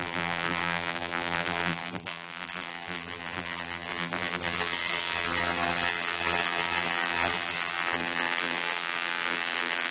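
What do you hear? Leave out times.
KiHa 110 series diesel railcar pulling out and passing close by: the engine runs under power.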